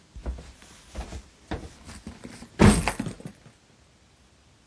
Sound effects > Objects / House appliances
Throwing Suitcase on bed
This is my small suitcase being picked up and thrown on top of my memory foam mattress on my bed at home. It was recorded with a Pixel 9 phone in the recording function.